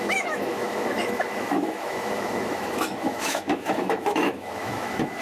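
A few knocks and clunks from handling tools and metal on the car body, over a steady shop hiss with a faint high-pitched tone.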